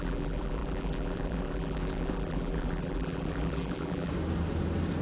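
Car engine and road noise heard from inside the cabin, a steady low hum that shifts up in pitch about three seconds in as the car pulls away from a stop in traffic.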